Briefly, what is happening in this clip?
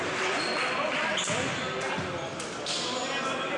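Volleyball rally in a reverberant gym: players' voices calling and chattering, the ball being struck with sharp knocks, and several short high-pitched squeaks from sneakers on the hardwood floor.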